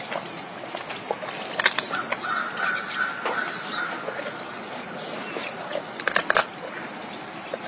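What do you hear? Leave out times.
Tiger cub chewing raw meat on a bone, with sharp bone-crunching cracks.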